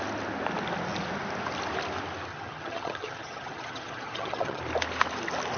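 A hooked smallmouth bass splashing at the surface of the creek as it is fought and reeled in, over the steady wash of moving water, with a few sharper splashes near the end.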